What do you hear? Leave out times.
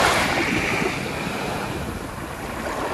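Small waves washing up onto a sandy beach.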